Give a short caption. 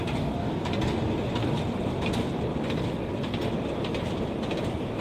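Carnival spinning ride running at speed, heard from on board: its cars' wheels rumble steadily around the circular track.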